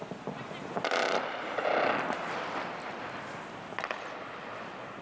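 Scattered cracks and a rumble of anti-aircraft fire heard over a noisy telephone line, with a sharp crack about a second in and another about four seconds in.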